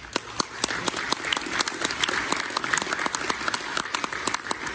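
Audience applauding, many hands clapping at an uneven rate.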